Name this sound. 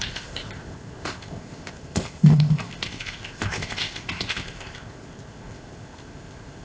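keyboard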